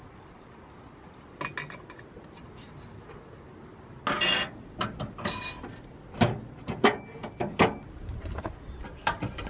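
Metal clicks, knocks and a scrape from the fuel tank of a two-burner petrol camp stove being handled and fitted back into the stove. It is quiet at first, with a loud scrape about three and a half seconds in and then a quick run of clanks and clicks, one with a short metallic ring.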